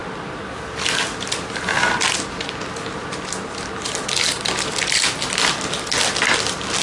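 Clear plastic packing bag crinkling as it is handled and parts are taken out of it, in irregular bursts that start about a second in and grow busier in the second half.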